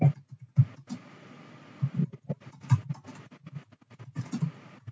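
Typing on a computer keyboard: an irregular run of key taps and clicks.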